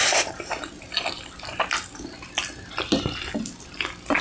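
A short wet slurp of spaghetti in tomato sauce, then soft, scattered chewing and lip-smacking sounds.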